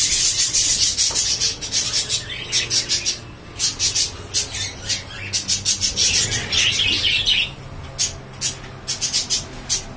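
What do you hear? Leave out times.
A flock of budgerigars chattering: dense, rapid, high-pitched chirps from many birds at once.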